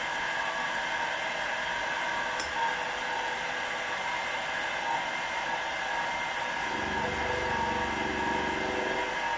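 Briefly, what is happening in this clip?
Milling machine spindle running with a steady whine while an end mill cuts a flat on a small brass part.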